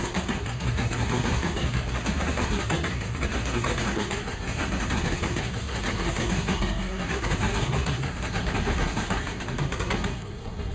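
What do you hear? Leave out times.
Freight train of Herzog ballast hopper cars rolling past at close range, with steel wheels clicking over the rail joints.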